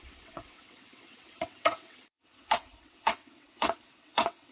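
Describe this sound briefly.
Machete chopping into a short length of green bamboo on a wooden block.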